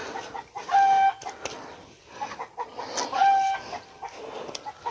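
A chicken calling in the background: two drawn-out, flat-pitched clucks, one about a second in and another about three and a half seconds in.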